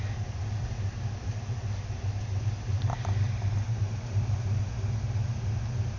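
Passenger train heard from inside the carriage as it pulls away from a station: a steady low rumble of the running train that slowly grows louder as it gathers speed, with a few brief clicks a little over two and a half seconds in.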